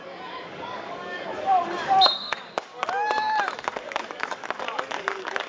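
Gym crowd shouting at the end of a wrestling match. About two seconds in a high whistle blows twice, briefly, over a long yell, and then scattered clapping begins.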